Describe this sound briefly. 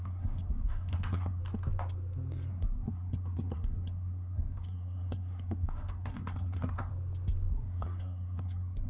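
Typing on a computer keyboard: irregular clusters of keystroke clicks over a steady low electrical hum.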